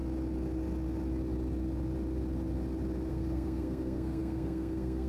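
Boeing 757-200's turbofan engines during the climb after takeoff, heard inside the cabin as a steady drone: a strong steady hum over a low rumble.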